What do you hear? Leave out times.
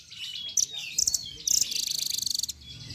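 Small songbirds chirping and twittering fast: many short high notes and quick rising and falling trills, with sharp clicking notes among them.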